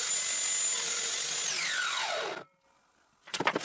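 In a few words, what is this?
table saw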